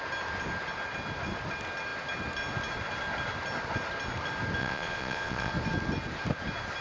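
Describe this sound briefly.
2-8-0 steam locomotive working a goods train, its exhaust beating in low chuffs over a steady hiss of steam.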